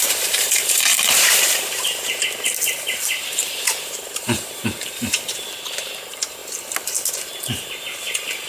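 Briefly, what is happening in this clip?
Leaves and plant stems rustling and crackling as they are pulled and handled.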